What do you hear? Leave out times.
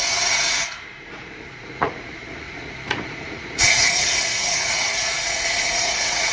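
Table-mounted circular saw cutting pallet boards crosswise into short blocks.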